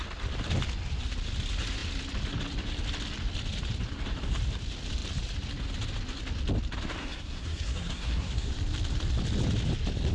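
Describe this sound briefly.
Mountain bike descending a muddy, slushy trail: wind rushing over the microphone with a steady low rumble, the tyres hissing over mud, grass and wet snow, and short knocks as the bike goes over bumps.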